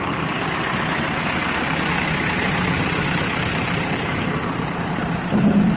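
Caterpillar 428E backhoe loader's diesel engine idling close by, a steady engine drone that swells briefly louder about five and a half seconds in.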